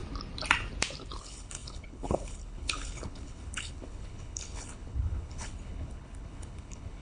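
A person eating eba (cassava garri) with egusi soup: a loud wet mouthful as it goes in, then chewing with scattered sharp smacks and clicks that thin out toward the end.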